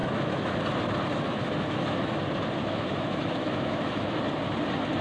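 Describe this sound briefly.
Yanmar YH850 rice combine harvester running while it cuts and threshes standing rice: a steady, dense drone of diesel engine and threshing machinery.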